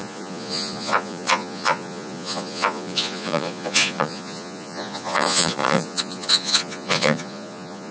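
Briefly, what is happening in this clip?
Metal hardware clinking and tapping as long bolts are fed through the bottom bracket plate of a truck air spring at the leaf spring.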